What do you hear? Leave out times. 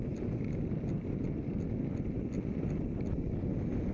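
Steady wind rumble on the microphone of a camera riding along on a bicycle.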